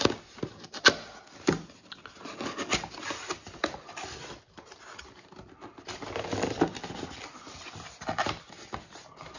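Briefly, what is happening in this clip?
Hands opening a cardboard box: irregular scrapes, taps and rustling as the cardboard flaps are folded back and the paper sheet inside is handled.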